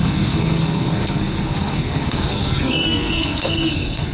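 Motorcycle front disc-brake caliper with new pads being handled and fitted over the brake disc by hand: a few light metallic clicks, with one sharp click a little past halfway. A steady background of vehicle noise runs underneath.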